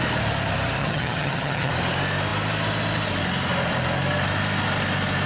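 The engine of a red farm machine running steadily at an even speed, with a constant hum.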